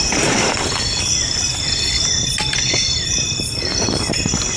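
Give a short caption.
Night insects trilling steadily in repeating pulsed chirps.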